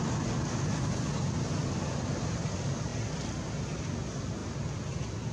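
Steady low rumbling noise with a hiss above it, easing slightly over the seconds.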